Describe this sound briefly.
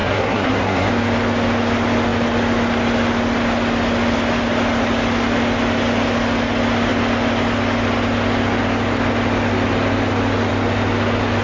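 Steady low hum over an even hiss, the constant background drone of a large indoor gym hall.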